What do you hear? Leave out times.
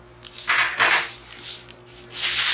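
Aluminium foil being pulled off a roll.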